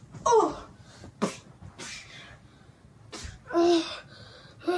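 A voice in short non-word bursts, some falling in pitch, with a few sharp clicks and breathy puffs between them.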